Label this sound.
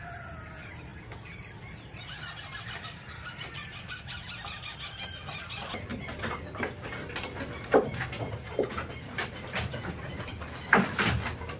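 poultry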